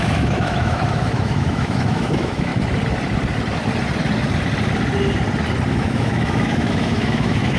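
Steady low rumble of road traffic, with engines idling and running.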